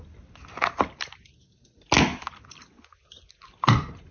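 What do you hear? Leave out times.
Handling of a small nicotine lozenge tin: a few light clicks.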